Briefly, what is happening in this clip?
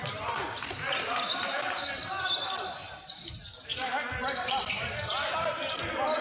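Basketball dribbled on a hardwood gym floor, its bounces heard as dull thumps, under players and coaches calling out across the court.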